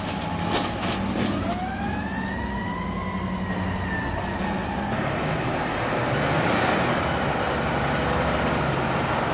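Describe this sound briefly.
Fire engines responding with sirens, the siren rising and falling over the steady run of their diesel engines.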